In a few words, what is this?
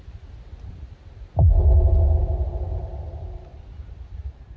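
wind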